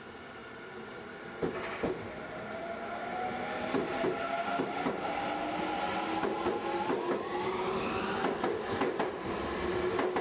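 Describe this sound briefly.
Tobu 50070 series electric commuter train pulling away and accelerating past.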